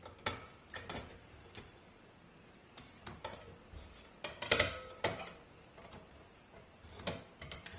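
A spatula knocking and scraping melted cheese out of a bowl into a stand mixer's glass bowl: irregular clinks and taps of dishware, some ringing briefly, the loudest about four and a half seconds in.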